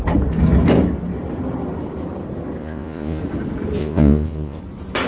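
Cable car cabin rumbling through its station, with two heavy clunks about three seconds apart.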